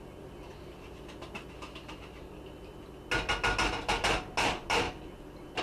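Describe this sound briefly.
Metal utensil clattering and scraping in a saucepan as chili is dished out.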